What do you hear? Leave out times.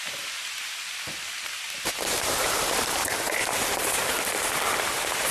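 Steady rain falling, an even hiss with a few sharp drip taps.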